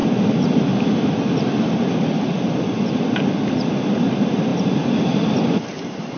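Steady low rushing outdoor ambience with a few faint, short high chirps. The rush drops to a quieter hiss about six seconds in.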